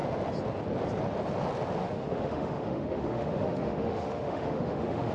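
Wind buffeting the microphone: a steady low rushing rumble with no distinct events.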